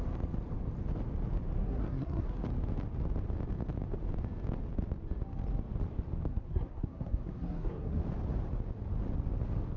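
Wind buffeting the microphone of a camera on a moving motorcycle, a steady rushing roar with road and engine noise underneath.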